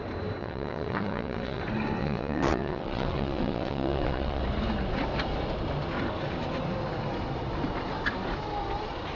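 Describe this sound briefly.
Electric motors and gear drives of 1/10-scale RC crawler trucks whining as the trucks, towing small trailers, crawl one after another over wet river rocks, the pitch wavering up and down with throttle.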